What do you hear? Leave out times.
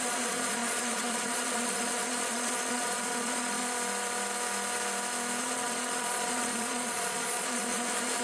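Multirotor drone's electric motors and propellers whining steadily, several pitches held together over a hiss.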